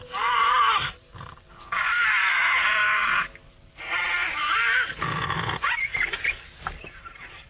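Tasmanian devils giving harsh, wavering growls and screeches in several bursts, the longest about two seconds in, as a male and female wrestle during mating.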